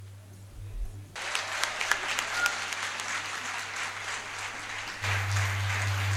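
Audience applause starting about one and a half seconds in, faint and steady, over a low hum that grows louder about five seconds in.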